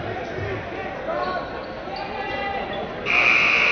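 Gym scoreboard buzzer sounding one loud, steady blast of nearly a second near the end, cutting off suddenly: the horn from the scorer's table calling in a substitution.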